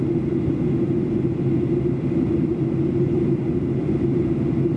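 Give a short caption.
Steady cabin noise inside a Boeing 737-800 on final approach: the CFM56 jet engines and the airflow make a constant low rumble, with a faint steady high tone above it.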